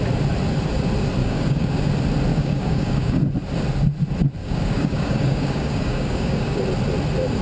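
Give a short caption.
Steady rush of air over the canopy of an ASH 25 sailplane on aerotow.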